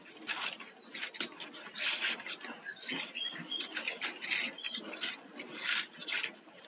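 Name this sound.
plastic wire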